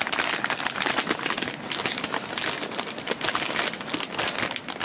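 Plastic potato-chip bag crinkling as it is handled and pulled open, a dense run of rustles.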